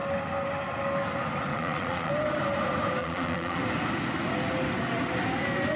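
A CC206 diesel-electric locomotive passes hauling a container freight train. Its engine gives a steady, slightly wavering hum over the rumble of the wagons, and the hum swells and rises a little near the end.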